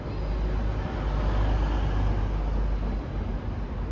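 Passenger train moving through the station: a steady, loud rumble whose noise swells around the middle.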